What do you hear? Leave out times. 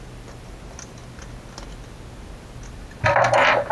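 Small RC shock parts and hand tools clicking and clattering as they are picked up and set down on a work table.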